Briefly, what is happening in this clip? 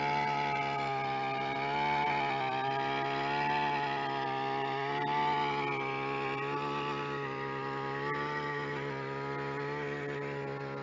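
Backpack brush cutter's small engine running at high revs while its blade attachment cuts a trench in the soil.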